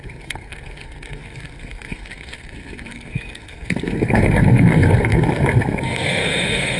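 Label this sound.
diver bubbles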